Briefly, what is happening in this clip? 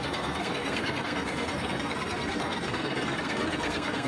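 Heavy vehicle engine running steadily at close range.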